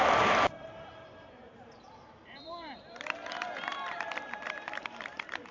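Loud crowd noise in a basketball gym that cuts off abruptly about half a second in. Then, after a quieter stretch, the sounds of play on the court: sneakers squeaking on the hardwood and a basketball bouncing, with many sharp knocks over the last few seconds.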